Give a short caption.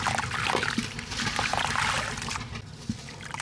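Wet sand-cement ball squeezed and crumbled by hand over a tub of water: gritty crackling as it breaks up, with grit and water trickling and splashing back into the tub.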